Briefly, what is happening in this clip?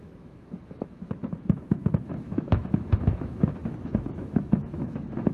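Aerial fireworks shells bursting in a rapid, overlapping barrage of a finale.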